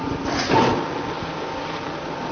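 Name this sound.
bakery machine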